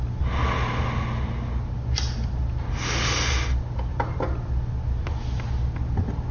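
Plastic CD cases being handled: two soft rustling scrapes about a second each, a sharp click between them, and a few lighter clicks later, over a low steady hum.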